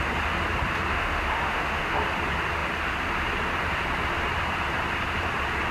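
Steady, even hiss with a faint low hum beneath it: the room tone and noise floor of a voiceover recording, with nothing else happening.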